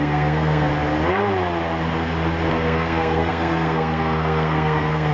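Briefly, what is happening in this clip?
Mercury 25 jet outboard motor running hard as the tunnel boat climbs fast whitewater. Its pitch holds high but dips briefly and recovers several times.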